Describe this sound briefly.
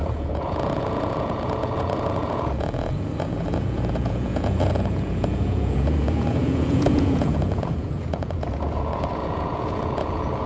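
Detroit Diesel Series 60 diesel engine of a 2002 MCI D4000 coach, heard from the rear seats while the bus drives.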